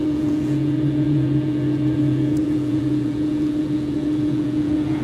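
Steady hum of an Avanti West Coast train, heard from the door vestibule: one even tone over a lower drone.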